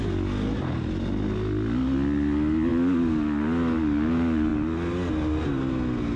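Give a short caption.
KTM motocross bike's engine being ridden hard, its revs rising and falling over and over as the throttle is opened and shut, heard close from an on-bike camera.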